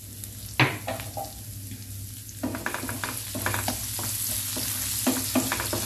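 Crushed garlic, mustard seeds and cumin sizzling in hot oil in a non-stick frying pan, the tempering for a rasam paste. A single sharp knock about a second in, then from about two and a half seconds in a wooden spatula stirring and scraping against the pan in quick strokes.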